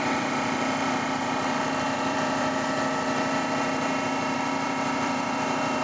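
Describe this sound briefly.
GEM glass shape edger running: its motor turns the polishing wheel at low speed against the edge of a glass circle under a water feed, with a steady hum and grinding noise.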